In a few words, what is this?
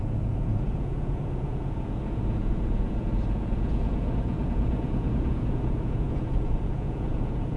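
truck engine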